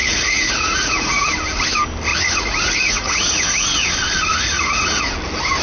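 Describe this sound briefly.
Fishing reel whirring as line runs through it.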